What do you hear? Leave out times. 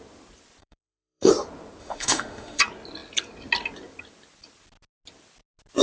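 Close-miked eating sounds: a metal spoon and fork clicking against a glass bowl of lontong sayur, with wet chewing and slurping between the clicks.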